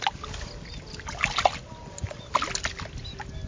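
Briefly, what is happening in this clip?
Hands squelching and sloshing through wet paddy-field mud while groping for fish, in faint, irregular bursts.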